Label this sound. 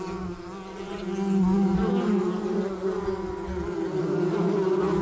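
bee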